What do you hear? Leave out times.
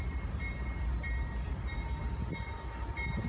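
Approaching Norfolk Southern freight led by two GE AC44C6M diesel locomotives, a steady low rumble.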